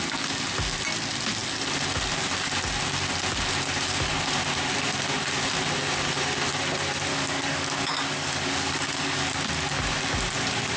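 Udon noodles and greens sizzling in a frying pan while being tossed with metal tongs, with small clicks and scrapes of the tongs against the pan and one sharper click about eight seconds in.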